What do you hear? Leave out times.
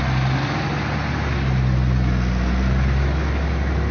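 Coach bus's diesel engine running at low revs as the bus crawls past at close range over a rutted dirt road.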